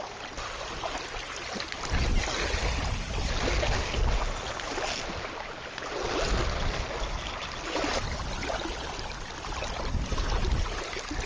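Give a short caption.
Small wind-driven waves lapping against a sandy shore.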